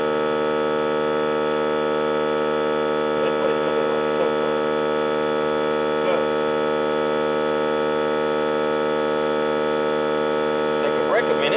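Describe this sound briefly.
Air compressor running steadily, a constant hum of several tones, feeding air to a forge while a knife blank heats.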